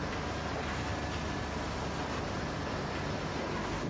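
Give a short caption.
Metalbud Nowicki MH-424 brine injector running, a steady mechanical hum and hiss with a few sharp clacks.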